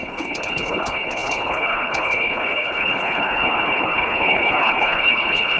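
Boeing B-52 Stratofortress on landing approach with gear down, its eight jet engines giving a high, steady whine that grows steadily louder as the bomber comes closer.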